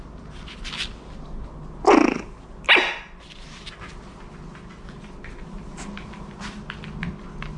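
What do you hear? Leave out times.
Maltese puppies making short, sharp vocal sounds.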